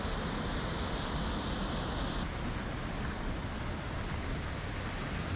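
Large waterfall rushing with a loud, steady roar of falling water. The higher hiss drops a little just under halfway through.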